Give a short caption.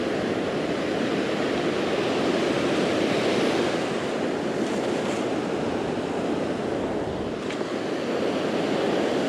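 Ocean surf breaking and washing up the beach at close range, a steady rush that swells and eases as the waves come in.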